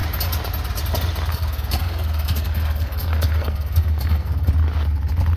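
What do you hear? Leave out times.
Wartburg 353W's three-cylinder two-stroke engine idling steadily while it warms up after a cold start at −17 °C.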